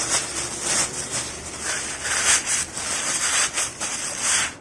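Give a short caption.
Paper towel rubbing and crinkling as it wipes out the threaded bottom bracket shell of a bicycle frame, in an irregular run of soft scrubbing strokes.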